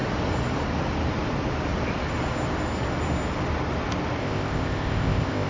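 Steady low rumble of city traffic, with a faint tick about three and a half seconds in.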